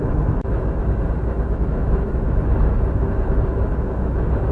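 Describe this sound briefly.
Steady road noise of a car driving at highway speed: tyre rumble and engine hum heard from inside the cabin.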